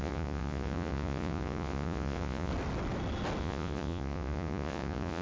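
Motorcycle running at highway speed, with heavy wind rush buffeting the microphone over the engine and tyres. A few sharp bursts come near the end, then the rushing eases.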